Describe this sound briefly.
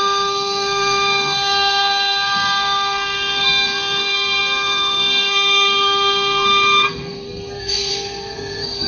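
CNC router spindle whining steadily as its bit cuts cabinet door panel profiles into MDF board.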